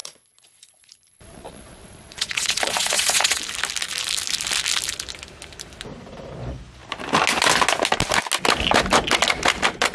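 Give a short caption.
Hard plastic toys cracking and breaking under a car tyre, in several separate crushes of sharp cracks and crunching.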